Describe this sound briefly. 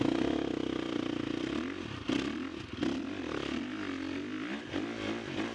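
The single-cylinder four-stroke engine of a 2023 Husqvarna FX350 dirt bike running under way, its revs rising and falling repeatedly as it is ridden along a trail.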